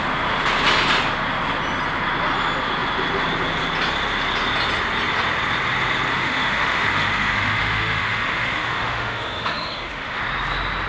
abladen von beladenen paletten mit elektrischem hubwagen und gabelstabler von einem lkw, mittags
soundmap nrw:
social ambiences, topographic fieldrecordings